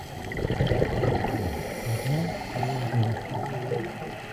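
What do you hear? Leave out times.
Underwater sound of a scuba diver's exhaled bubbles gurgling from the regulator in several bursts.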